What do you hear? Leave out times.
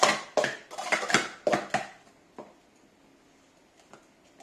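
Plastic speed-stacking cups clattering as they are rapidly stacked up into pyramids and swept back down in a timed cycle stack, in quick bursts of clicks and clacks with short lulls between sequences.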